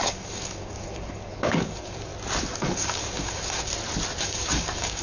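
Bubble wrap being handled and unwrapped, crinkling and rustling with scattered clicks and crackles; the sharpest crackle comes about one and a half seconds in.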